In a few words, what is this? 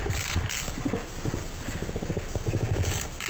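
nail file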